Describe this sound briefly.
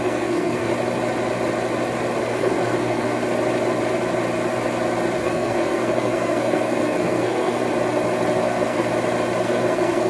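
Grizzly G0765 7x14 benchtop mini lathe running, its high-speed steel tool taking a deep cut in aluminum round stock: a steady machine hum of several tones that the lathe shrugs off easily.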